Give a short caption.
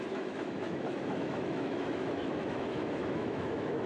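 Freight train rolling past at speed.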